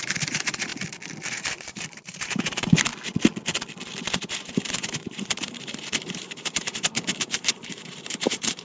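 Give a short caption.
Plastic 8x8 Rubik's cube being scrambled by hand: its layers click and rattle in quick, irregular runs as they are twisted, with a few louder knocks.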